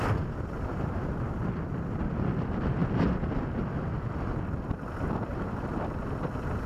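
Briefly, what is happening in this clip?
BMW R1150GS Adventure's boxer twin engine running under way, mixed with wind rushing over the microphone.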